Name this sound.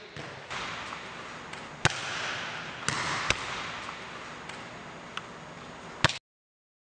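volleyball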